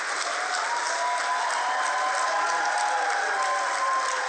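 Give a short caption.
Large audience giving a standing ovation: dense, sustained clapping that starts suddenly, with scattered whoops and calls rising above it.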